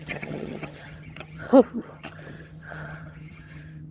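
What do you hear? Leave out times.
A baitcasting reel is cranked steadily as a lure is retrieved from a small boat, over a steady low hum.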